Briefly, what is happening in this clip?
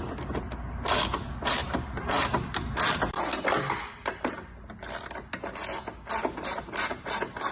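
Rapid, irregular metallic clicking and ratcheting as a screw is tightened by hand to fasten a chrome front rack onto a scooter.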